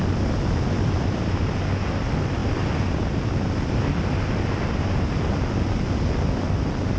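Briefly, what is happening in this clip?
Jabiru J160 light aircraft in steady flight: its four-cylinder engine and propeller droning at a steady low pitch under heavy wind rush across the camera's microphone.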